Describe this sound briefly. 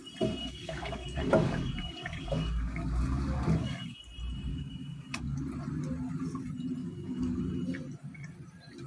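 A nylon spatula stirring pieces of catfish through adobo sauce in a pot on the stove: liquid sloshing, with irregular scrapes and knocks against the pot.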